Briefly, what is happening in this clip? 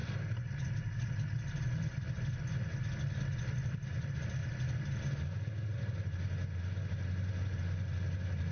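Big 850 hp drag-racing engine of a 1968 Pontiac Firebird idling loudly, heard from inside the stripped, caged cabin.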